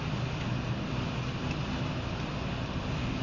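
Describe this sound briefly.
Metal wrench clicking and ticking as the tight 17 mm bolt on the power steering pump's high-pressure line is worked loose and turned out.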